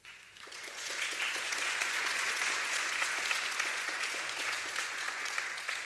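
Audience applauding, starting just after the thank-you, building to full strength within about a second and tapering off slightly near the end.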